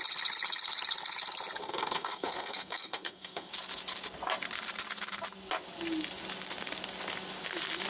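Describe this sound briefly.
Fork beating egg on a ceramic plate.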